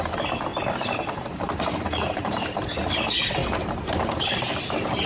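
A flock of budgerigars feeding and moving about: wings flapping, a steady scatter of small pecking and scratching clicks, and short chirps several times.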